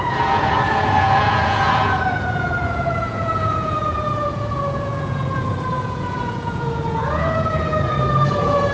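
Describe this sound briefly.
Emergency-vehicle siren wailing faintly.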